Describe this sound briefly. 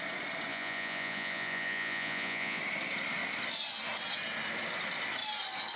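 Small petrol engine driving a tilting-table circular saw for firewood, running steadily with the blade whining. Several times a log is pushed into the blade and cut through with a loud rasp. The engine is turning only a little above idle, too slowly to give its full power.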